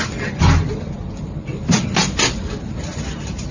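A few short, light knocks and clicks, with a duller thump just under half a second in, over a steady low background rumble.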